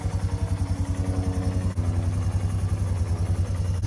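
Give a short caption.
Yamaha Bear Tracker 250 ATV's single-cylinder four-stroke engine idling steadily, with the carburettor issues fixed and the engine running well.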